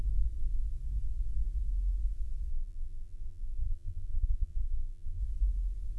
Dičiūnai, Lithuania, wooden fence
Abndoned sand quarry. Some wooden fences. Seismic microphone recording, very low frequancies...